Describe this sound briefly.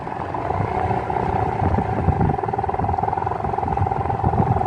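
Small boat's outboard motor running steadily, a constant whine over an uneven low rumble.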